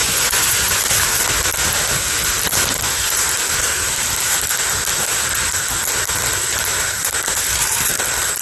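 Small campfire of dry sticks stacked teepee-style, lit with birch bark, crackling with irregular snaps and pops; the sharpest pop comes about two and a half seconds in.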